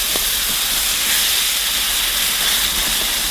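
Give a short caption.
Liquid poured into a hot metal baking tray of squid rings in tomato sauce over a wood fire, hissing and sizzling steadily as it boils and is stirred.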